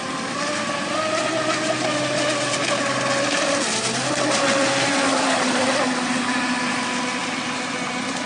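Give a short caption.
Homemade plywood RC hydroplane boat running on the water, its 3180 KV brushless motor and hard-shaft drive giving a high whine whose pitch rises and falls.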